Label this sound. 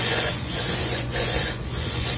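pencil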